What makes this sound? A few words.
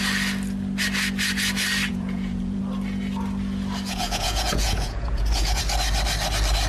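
scraping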